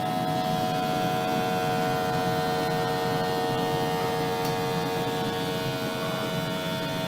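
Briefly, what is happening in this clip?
Steady hum of the sampling pump in a Testo 330-2 flue gas analyser, drawing exhaust gas from a wood-burning stove.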